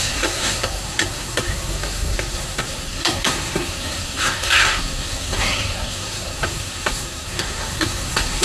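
Liver frying on a tawa: a metal spatula taps and scrapes irregularly against the griddle over the sizzle, with a louder hiss about four and a half seconds in. A steady low rumble runs underneath.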